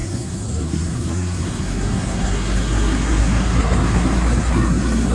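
Low engine rumble of a nearby motor vehicle, growing steadily louder.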